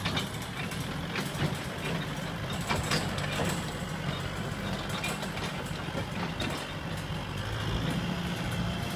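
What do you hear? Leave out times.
Kubota M6040 SU tractor's four-cylinder diesel engine running steadily under load as it drags a disc harrow through dry soil.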